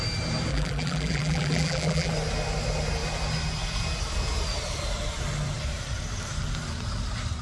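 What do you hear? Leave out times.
Z scale model diesel locomotive running on its track.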